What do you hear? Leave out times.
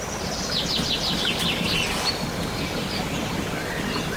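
Birds chirping and trilling over low background hiss.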